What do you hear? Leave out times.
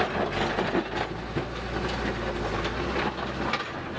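Tata backhoe loader's diesel engine running under load as the machine drives forward pushing earth with its front bucket, the engine note shifting up and down as it works. Scattered knocks and clanks are heard over it.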